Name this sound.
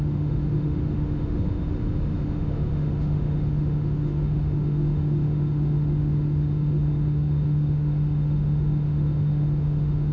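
jet engine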